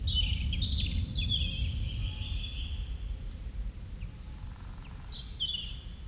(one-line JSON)
{"title": "Morning sounds in Lagoni di Mercurago natural park.", "date": "2010-03-28 17:30:00", "description": "Italy, Arona. Nature park. Robin singing, airplane flying over, distant churchbell.", "latitude": "45.74", "longitude": "8.55", "altitude": "310", "timezone": "Europe/Berlin"}